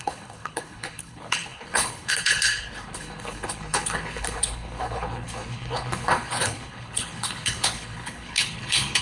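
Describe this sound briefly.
Spoon and fork clinking and scraping against a plate and crab shell as crab is picked apart, in irregular sharp clicks, some ringing briefly.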